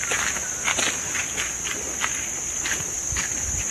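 Light, irregular footsteps on a forest path, under a steady high-pitched drone.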